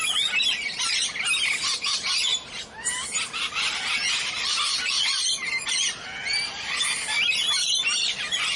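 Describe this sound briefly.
Parrots squawking and chattering, many shrill calls overlapping densely, with a few short lulls.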